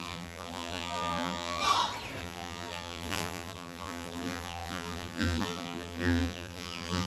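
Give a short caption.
A group of pigs grunting as they feed together at a trough.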